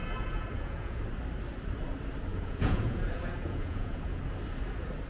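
Steady low rumble of road traffic and car engines, with one sharp knock about two and a half seconds in.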